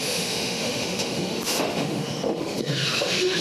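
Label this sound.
roller coaster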